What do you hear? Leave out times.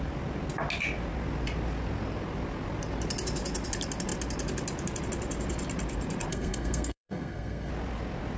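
Metal wire whisk beating eggs in a glass bowl.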